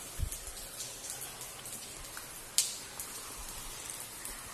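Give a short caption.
Water dripping and splashing onto a wet stone cave floor, a few irregular sharp drops over a steady faint hiss of running water.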